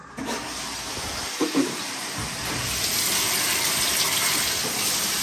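Fisher & Paykel Intuitive Eco (IWL16) top-load washer filling with water at the start of a cycle: a steady rush of water coming in, with two knocks about one and a half seconds in.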